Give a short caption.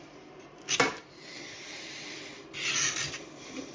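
Utility knife blade scoring the rind of a raw pork roast.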